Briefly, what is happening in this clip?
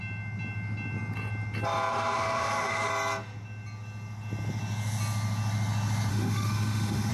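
Union Pacific diesel locomotive's horn sounding the grade-crossing signal.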